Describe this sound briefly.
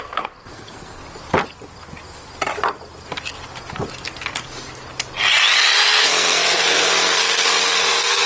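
Scattered knocks and clicks on a wooden board.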